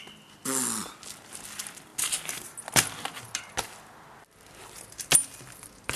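BMX bike riding on pavement: several sharp knocks of the wheels and frame coming down on the ground, the loudest near the end as the bike lands from a bunny hop, with tyre rolling noise between. A short shout falls in pitch about half a second in.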